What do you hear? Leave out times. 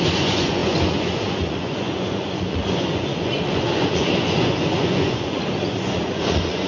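Kawasaki R211A subway car running through the tunnel, heard from inside the car: a steady rumble of wheels on rail with a low hum and occasional clicks over the rail joints.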